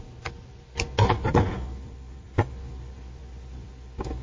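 Scissors snipping the overhang off a thin double-sided adhesive pad, then being laid down on a cutting mat: a handful of faint, sharp clicks, loudest about one to one and a half seconds in.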